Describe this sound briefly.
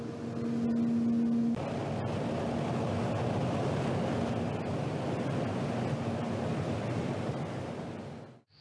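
Jet noise from F-15E Strike Eagle fighters: a steady, broad roar that changes abruptly at edits.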